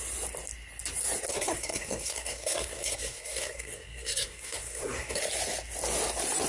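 A long cardboard air-rifle box being handled and opened by hand: irregular tearing, scraping and rubbing of cardboard, with a few sharper crackles.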